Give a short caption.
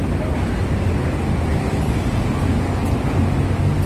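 City street ambience: a steady low hum of vehicle engines and traffic, with people's voices mixed in.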